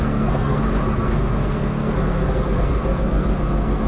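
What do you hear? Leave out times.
Polaris Assault snowmobile's two-stroke engine starts up and runs steadily, picks up a little as the sled pulls away.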